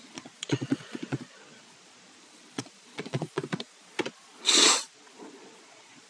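Computer keyboard keys clicking in two short runs of typing. A brief hiss follows about four and a half seconds in, louder than the keystrokes.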